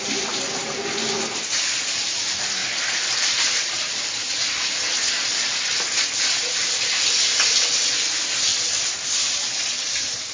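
Water from a garden hose spraying over a dairy cow and splashing onto the wet concrete floor, a steady rushing hiss that fades away near the end.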